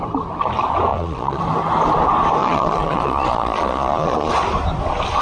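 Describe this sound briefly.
Sea water sloshing and lapping, heard muffled.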